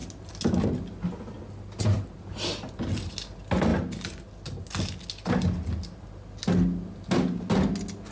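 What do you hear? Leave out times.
A handheld vegetable peeler scraping the skin off a raw potato in rapid, repeated strokes.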